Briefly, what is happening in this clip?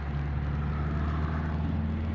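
Car engine and road noise heard from inside the cabin while driving on a highway.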